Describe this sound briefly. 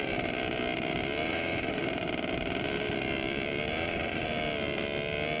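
ČZ 250cc two-stroke motocross motorcycle running hard at high revs while towing a skier over snow.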